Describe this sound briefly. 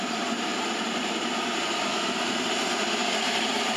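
Jet engines of a Boeing 777 taxiing close by: a loud, steady engine whine over a rumble.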